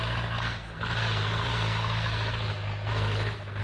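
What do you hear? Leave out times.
Tractor engines running hard in a hill-climb race, in several shots spliced together, the engine note changing sharply at each cut.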